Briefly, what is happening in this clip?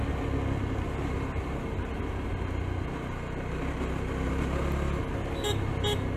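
Yezdi Scrambler's single-cylinder engine running steadily while riding, mixed with wind rushing over the action camera's microphone.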